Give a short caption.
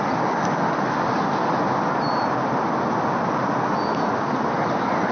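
Steady background rumble with a few faint, short calls from water birds scattered through.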